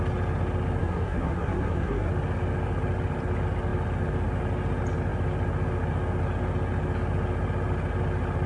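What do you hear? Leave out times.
Gorenje WA73161 washing machine with a brushless inverter motor running during a test wash: a steady hum with an even motor whine that holds a constant pitch.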